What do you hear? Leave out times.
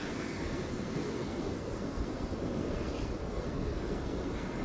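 Ocean surf breaking and washing around a wader, with wind rumbling on the microphone.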